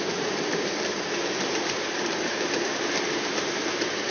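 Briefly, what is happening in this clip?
N-gauge model train running on track, a TOMIX DE10 diesel locomotive model hauling container wagons: a steady motor hum and wheel rumble with light ticking from the wheels. It grows louder as the train passes close.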